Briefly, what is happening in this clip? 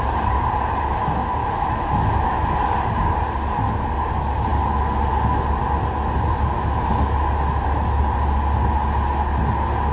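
Manchester Metrolink M5000 tram running along the line, heard from inside the passenger saloon: a steady low rumble of wheels on rail with a constant mid-pitched hum.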